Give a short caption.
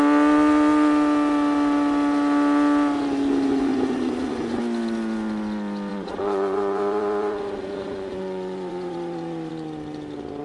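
Kawasaki ZX-6R sportbike's inline-four engine running at speed on a winding road, its pitch rising and falling as the throttle is rolled on and off through the curves.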